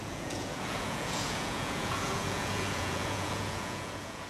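Steady mechanical rumble with a low hum, rising slightly and then fading away near the end.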